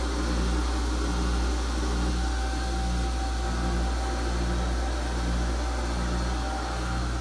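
Steady low machinery hum in a boat's engine room, with a slow regular throb about one and a half times a second.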